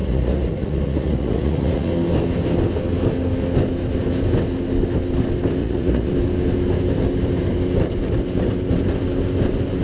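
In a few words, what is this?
boat motor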